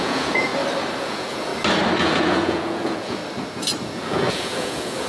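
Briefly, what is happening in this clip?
Steel forging stock and tools clanking against steel dies and the press bed: a handful of sharp metallic knocks over steady workshop noise.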